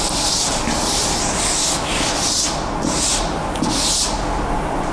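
Chalkboard duster rubbing across a blackboard in repeated back-and-forth wiping strokes, each a short swish, stopping a little after four seconds in.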